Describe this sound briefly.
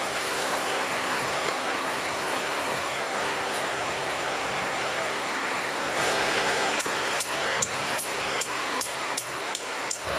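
Steady rushing of sea surf.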